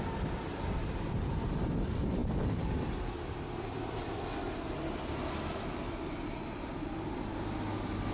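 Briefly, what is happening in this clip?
Twin jet engines of a Batik Air Airbus A330 airliner during landing: a continuous jet roar with a faint high whine as it comes in low and touches down.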